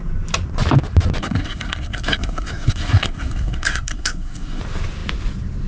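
Irregular small clicks and scrapes of metal and plastic as the carburetor's long mounting bolts and the carburetor itself are worked loose by hand on a Tohatsu 6 hp outboard, with a few sharper ticks about 1, 2 and 3 seconds in.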